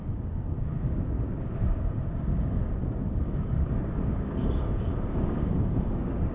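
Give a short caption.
Steady motorcycle riding noise: engine and road rumble mixed with wind rumbling on the microphone.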